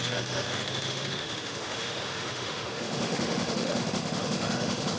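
Veteran motorcycle engines running with a rapid, even firing beat; about three seconds in, the sound changes as a different engine comes to the fore.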